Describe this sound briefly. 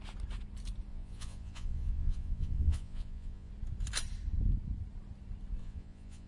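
Low rumbling wind noise on the microphone.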